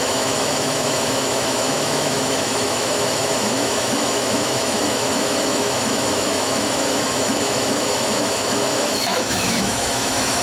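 Citizen Cincom M16 Swiss-type CNC lathe running: a steady machine hum and hiss, with a series of short rising and falling whines partway through and a sharp click about nine seconds in.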